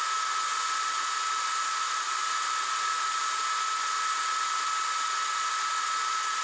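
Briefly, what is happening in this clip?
Atomstack X20 Pro diode laser engraver running while it etches stainless steel: a steady, loud high whine over an even hiss of rushing air, unchanging throughout.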